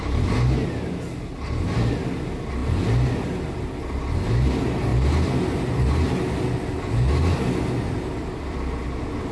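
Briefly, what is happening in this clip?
Scania R tractor unit's inline-six diesel idling, heard from inside the cab.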